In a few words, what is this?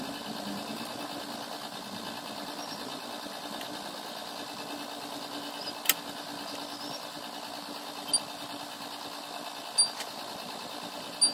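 machine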